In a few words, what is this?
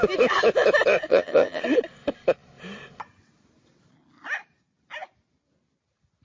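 dog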